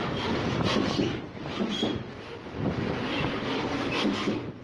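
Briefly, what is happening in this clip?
Container freight train rolling past close by: a steady rumble of wagon wheels on the rails, broken by repeated clattering knocks as the wheelsets run over rail joints.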